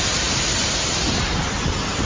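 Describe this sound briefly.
Floodwater rushing through a street as a loud, steady roar of water.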